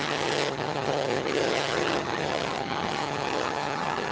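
Grave Digger monster truck's supercharged V8 engine revving hard during a wheelie, its pitch climbing and dropping, loud.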